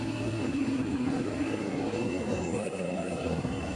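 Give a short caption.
Car engines running as cars drive slowly past, with engine notes that slowly rise and fall.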